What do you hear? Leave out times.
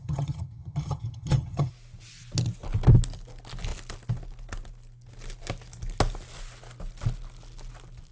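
Sealed cardboard trading-card boxes being lifted and set down on a desk, giving a series of knocks and thuds, with the plastic wrapping crinkling now and then. A steady low hum runs underneath.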